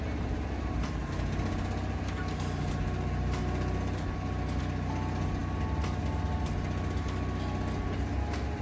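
Versalift bucket truck's engine running steadily while its hydraulic boom swings the basket, with a faint steady whine through most of it and scattered light clicks.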